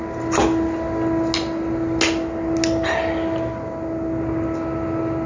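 A plastic drink bottle being handled and set down: a few sharp clicks and knocks, the loudest about half a second in, over a steady hum.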